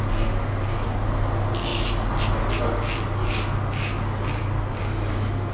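Green Cult double-edge safety razor with a Wizamet Super Iridium blade scraping through lathered stubble in short strokes, coming about two a second from about one and a half seconds in. A steady low hum runs underneath.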